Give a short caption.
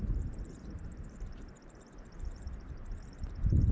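Kayak paddling on a lake: paddle strokes and water splashing and knocking against the plastic hull.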